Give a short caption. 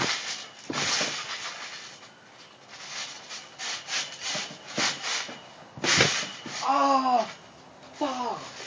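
People jumping and landing on a trampoline: irregular thumps of bodies hitting the jumping mat.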